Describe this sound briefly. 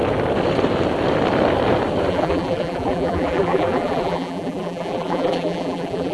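Bicycle rolling along a dirt trail: tyre noise over dirt and gravel that swells and eases, with wind on the helmet-mounted microphone and a few sharp clicks and rattles from the bike.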